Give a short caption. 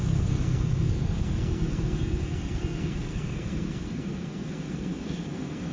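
Low outdoor rumble that swells and eases, with a few faint high whistling tones over it.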